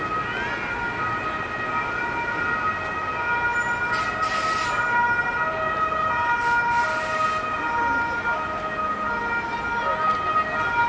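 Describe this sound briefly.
An emergency vehicle's two-tone siren alternating between two pitches over street traffic.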